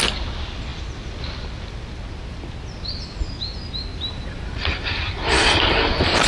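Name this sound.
bird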